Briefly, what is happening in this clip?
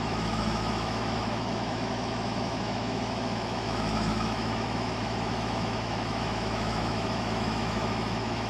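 JCB 3DX backhoe loader's diesel engine running steadily while the backhoe arm digs, its note swelling a little now and then.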